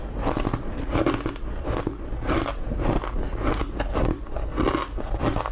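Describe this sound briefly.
Crushed frozen ice being bitten and chewed close to the microphone: a dense, irregular run of crisp crunches that goes on without a break.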